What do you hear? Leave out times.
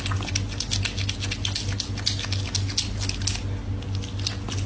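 An otter crunching dry kibble: rapid crisp crunches in bouts with short pauses between them, over a steady low hum.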